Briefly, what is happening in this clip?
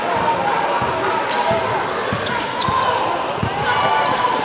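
Live basketball game in a gym: crowd chatter and shouts echoing in the hall, the ball bouncing on the hardwood, and short high sneaker squeaks on the court floor.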